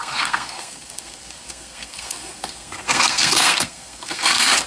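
Scissors cutting open a cardboard box, in two short bursts of cutting: the first about three seconds in, the second about a second later.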